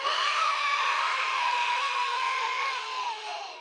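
A crowd of voices cheering in one long, sustained shout, fading out near the end.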